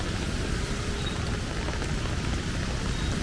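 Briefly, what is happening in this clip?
Rain falling with city traffic.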